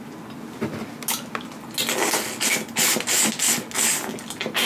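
Boiled crawfish shell crackling and snapping as it is broken apart and peeled by hand close to the microphone, a few sharp clicks at first, then a quick run of crackles and wet eating sounds at the mouth.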